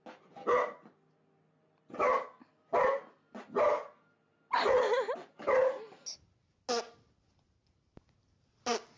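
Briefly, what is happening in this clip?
Boxer dog barking in about ten short, separate barks.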